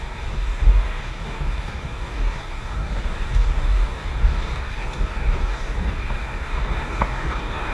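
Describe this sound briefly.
Kayak being paddled on a river: an uneven low rumble of wind on the microphone over a steady rush of water, with a few light knocks and splashes now and then.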